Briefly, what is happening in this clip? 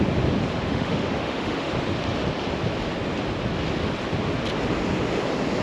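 Surf breaking and washing over shoreline rocks, with strong wind buffeting the microphone.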